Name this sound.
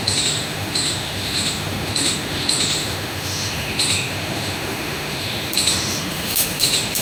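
chirping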